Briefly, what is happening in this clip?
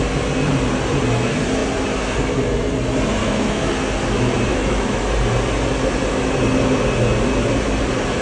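Steady rushing air of an electric blower running without a break.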